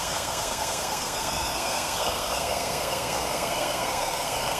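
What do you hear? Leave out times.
Handheld gas torch burning with a steady rushing roar of flame.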